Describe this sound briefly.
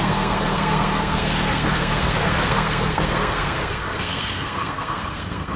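A motor running with a steady low hum.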